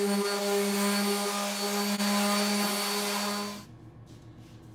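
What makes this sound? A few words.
air blow gun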